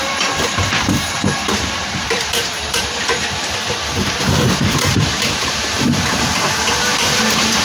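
Scattered clicks and knocks from a solar charge controller's case being picked up, turned over and set down on a wooden workbench, with a cluster of knocks about halfway through.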